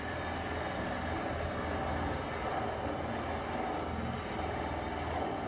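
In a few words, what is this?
drill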